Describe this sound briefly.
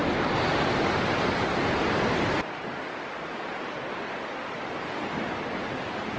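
Heavy surf crashing and churning against limestone sea cliffs, a steady loud roar of breaking waves with wind buffeting the microphone.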